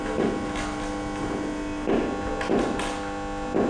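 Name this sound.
bass guitar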